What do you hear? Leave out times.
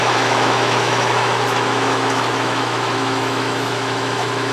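Metal lathe running.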